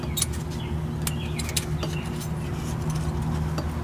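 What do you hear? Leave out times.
Thin metal brake pad clips being pressed and snapped into a disc brake caliper bracket.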